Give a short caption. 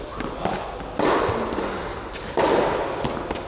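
Tennis rally.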